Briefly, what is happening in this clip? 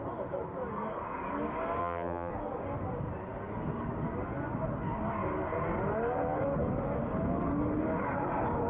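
Drift cars' engines revving hard up and down as they slide through the course, with tyres squealing.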